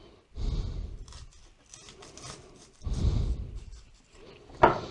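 An onion being cut with a knife and its layers pulled apart by hand, with a sharp knock near the end.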